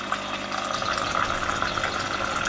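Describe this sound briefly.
Capsule espresso machine brewing into a glass cup while hot water is poured into a glass mug over a tea bag.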